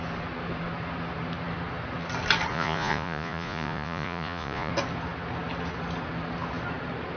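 Thick ground lentil batter being poured from a bowl into a steel pot of spiced water, the liquid sloshing as it goes in. A few sharp clinks, a steel spoon against the pot, come about two and a half and four and a half seconds in, over a steady low hum.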